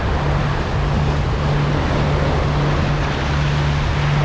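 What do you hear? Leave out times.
Wind buffeting the microphone over the wash of sea waves, with a steady low hum underneath.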